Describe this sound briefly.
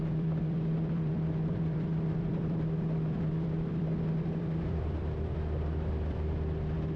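Small outboard motor on an aluminium dinghy running at speed, with the wash of water along the hull.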